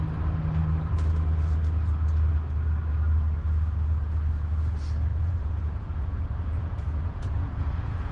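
Steady low motor drone filling the motorhome, with a few light clicks of forks and plastic takeout containers on top.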